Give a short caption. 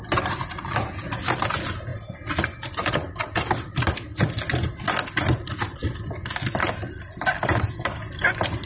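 Irregular crinkling, clicking and scraping as a hand works at plastic-wrapped ice and foil in a refrigerator freezer compartment jammed with built-up ice.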